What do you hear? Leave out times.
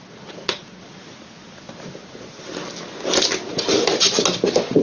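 Kittens play-fighting on a wooden floor: a few light taps.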